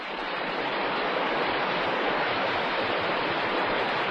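Large audience applauding, a dense steady clapping that swells up within the first second after the end of a speech line.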